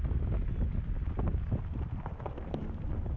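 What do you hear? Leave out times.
Wind buffeting a microphone held outside a moving car's window, with the car's tyres crunching over a gravel road.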